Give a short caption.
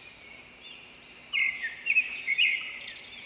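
European robin singing: several bursts of rapid, high, varied notes with short pauses between them, over a faint steady low hum.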